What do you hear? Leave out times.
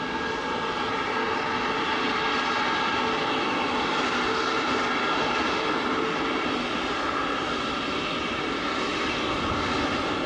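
Boeing 737 MAX 8's CFM LEAP-1B turbofan engines running at taxi power: a steady jet whine with several held tones.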